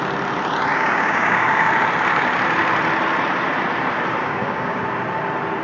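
Steady running of an idling fire-truck engine close by, with a faint held tone under the noise.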